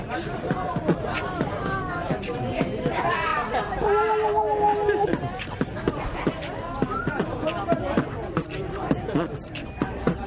Sharing Youth Centre, Nsambya, Kampala, Uganda - Breakdance Project Uganda - beat boxing...
…after a day of making recordings with members of the Breakdance Project Uganda and its founding director, Abraham ‘Abramz’ Tekya, I catch up with a group “relaxing” in freestyle “beat boxing”…